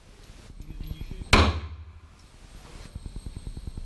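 A 9mm Smith & Wesson M&P Shield pistol firing a single shot about one and a half seconds in, with a short echo off the concrete range walls. The next shot comes right at the end.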